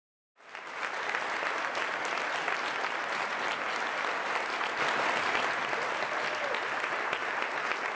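Large audience applauding steadily, cutting in abruptly about half a second in.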